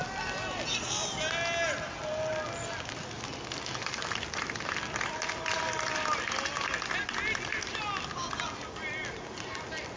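Voices calling and shouting across a baseball field: scattered players' and bench chatter, with a few high, rising yells about one and a half seconds in. Scattered sharp clicks come in the second half.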